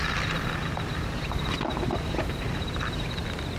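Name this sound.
quadcopter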